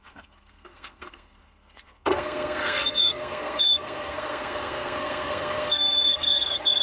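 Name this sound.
lathe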